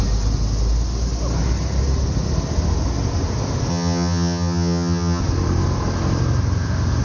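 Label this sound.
cicada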